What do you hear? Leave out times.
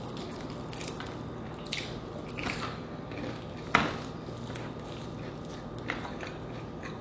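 Close-up eating sounds of crispy fried chicken.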